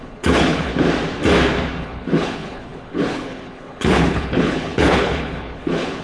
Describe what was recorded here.
Firefighters_music_band, drums, water, river, Arcos_de_Valdevez